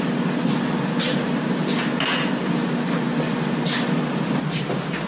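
A few scattered knocks and clicks, the loudest about two seconds in, over a steady faint hum: a man getting up off a mechanic's creeper and walking across a concrete garage floor.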